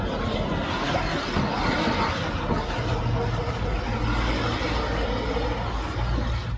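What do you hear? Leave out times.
Radio-controlled crawler truck driving through a shallow rocky creek: its electric motor and gears whine as the throttle changes, over the sound of moving water.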